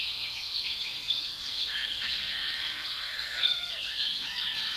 綠屋民宿, Nantou County - Early morning
Crowing sounds, Bird calls, at the Hostel